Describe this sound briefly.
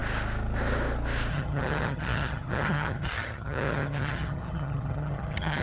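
Yamaha Vixion motorcycle's single-cylinder engine running steadily at low revs.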